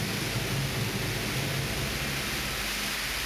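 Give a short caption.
Stage smoke jets hissing: a loud, steady rush of pressurised vapour blasting from ground nozzles.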